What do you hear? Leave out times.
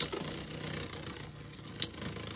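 Two Beyblade X spinning tops, Knight Shield and Wyvern Gale, whirring on the floor of a clear plastic stadium.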